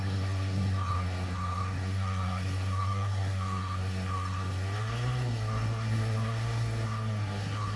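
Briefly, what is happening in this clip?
Case 580K backhoe's four-cylinder turbo diesel engine running, its pitch shifting a few times.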